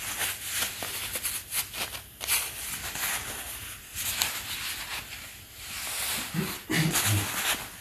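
Silk-covered wool duvet rustling and crinkling as a hand lifts and handles the fabric and its sewn-in label. Near the end come a few short, low, voice-like sounds, each a little lower than the last.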